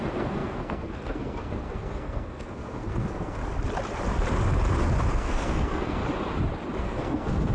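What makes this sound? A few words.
wind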